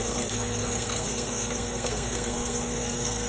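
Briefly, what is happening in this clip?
Steady hum of a running motor with a constant low tone, over an even hiss.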